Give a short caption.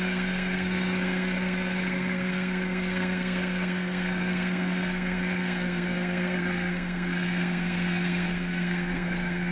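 Motorcycle engine running at a steady highway cruise, a constant drone with wind rushing over the microphone.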